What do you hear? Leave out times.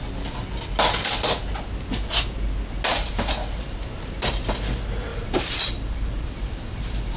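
Scattered light clicks and knocks, about half a dozen spread over the stretch, with a faint steady low hum beneath.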